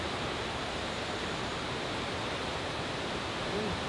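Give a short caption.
Steady rush of a river running over rocks in a rapid.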